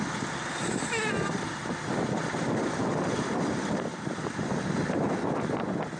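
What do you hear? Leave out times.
Heavy oilfield machinery running steadily, with irregular clanks and knocks. There are four short high-pitched squeals or hisses.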